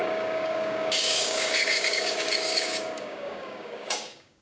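Drilling machine's spindle and motor running with a steady hum, then winding down and fading out after being switched off once the drill has broken through. A loud hiss lasts about two seconds in the middle, and a short knock comes just before it goes quiet.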